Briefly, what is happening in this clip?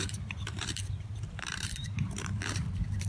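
Hook knife shaving wood out of a carved spoon's bowl: short, irregular scraping cuts and light clicks of the blade.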